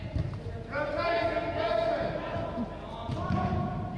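Young footballers shouting and calling out during a game in an indoor hall, with the thud of a football being kicked about half a second in and again near the end.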